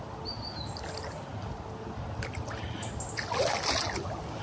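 Wellington boots wading through shin-deep floodwater: a short slosh of water about three and a half seconds in, over faint background.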